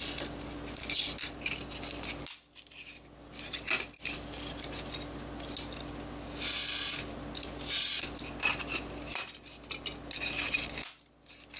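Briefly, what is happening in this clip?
A utility knife blade scoring thick white board, drawn in repeated short scratchy strokes with a few sharp clicks in between.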